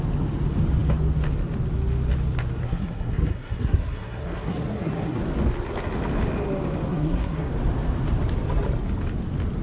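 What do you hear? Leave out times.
Street ride on a Segway Ninebot ES4 electric scooter with solid tyres: a steady rumble over the pavement with scattered clicks and rattles, amid road traffic with a few tones rising and falling past.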